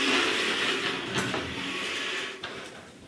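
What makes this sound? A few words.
sliding object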